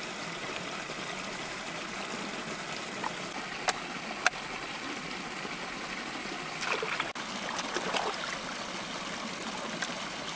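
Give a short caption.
A stream flowing steadily over rocks.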